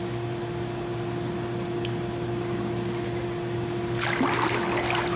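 Water splashing and trickling around a kayak in a pool for about a second and a half, starting about three and a half seconds in, over a steady low hum.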